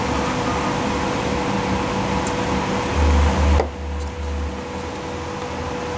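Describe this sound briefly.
Steady machine hum with a constant tone over a noisy whir.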